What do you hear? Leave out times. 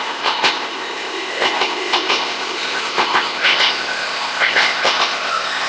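Electric train passing.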